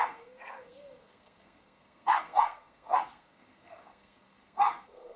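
A dog barking in short single barks, about six in all, in twos and threes with pauses between. A faint, wavering steady tone lies underneath.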